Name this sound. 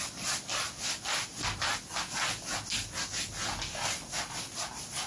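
writing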